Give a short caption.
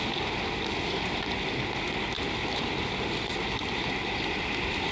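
Steady outdoor bush ambience: an even hiss with a steady higher-pitched band over it, and scattered light ticks at irregular intervals.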